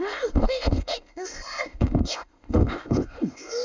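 A young woman's voice moaning and groaning in a string of short cries, most of them falling in pitch, with brief catches of breath between: sounds of strain as she bends to lift a plastic laundry basket.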